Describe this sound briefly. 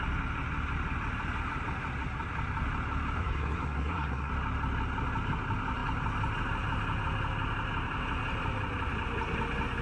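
Engine of a tracked amphibious all-terrain vehicle running steadily as it crawls and floats through an icy river, an even drone with a faint wavering whine.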